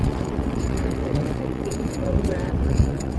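Walking outdoors with a phone in hand: a light metallic jingling repeats through the steps, with faint voices in the distance.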